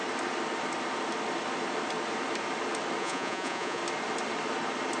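CB radio receiving on single sideband: a steady hiss from its speaker with a faint steady tone in it, and light ticks about twice a second while the clarifier is turned. The received signal is off frequency.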